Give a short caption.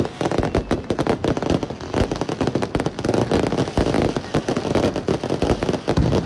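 Fireworks going off without pause: many overlapping bangs, pops and crackles from aerial shells and firecrackers bursting at once.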